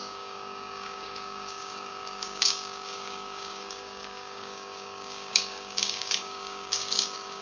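A steady hum under a few short, crisp crackles, one about two and a half seconds in and a cluster later on, from lettuce leaves being handled, torn and bitten while eating by hand.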